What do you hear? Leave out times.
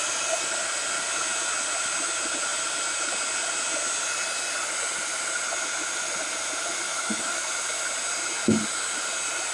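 Electric heat gun running steadily, a loud fan blowing with a constant whine, heat-setting sprayed colour.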